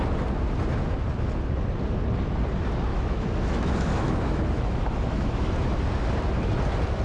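Heavy wind buffeting the microphone over a steady low rumble.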